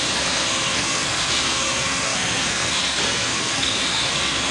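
A steady, even hiss with no distinct knocks or clicks, holding at the same level throughout.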